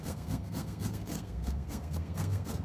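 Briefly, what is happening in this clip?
A carrot being grated on a flat stainless-steel hand grater, in quick repeated strokes with a few short pauses.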